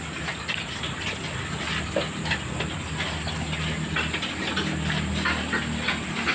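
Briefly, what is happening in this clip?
Weaned piglets feeding on Madre de Agua leaves: scattered soft munching crunches and clicks over a steady hiss.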